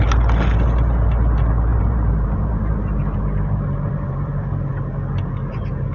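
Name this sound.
car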